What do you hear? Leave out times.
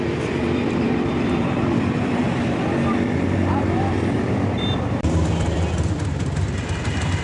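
Street traffic: a vehicle engine running steadily.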